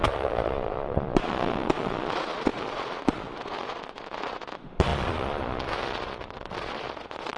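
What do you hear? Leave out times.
Large fireworks display: shells and batteries bursting in quick succession with many sharp bangs and dense crackling.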